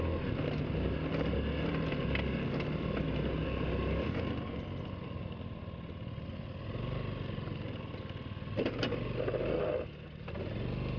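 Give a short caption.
Yamaha Riva scooter's engine running hard under throttle while riding off-road, its note rising and falling.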